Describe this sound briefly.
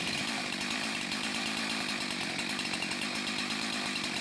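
Husqvarna 372XP two-stroke chainsaw cutting through a log at high revs, its pitch wavering under load.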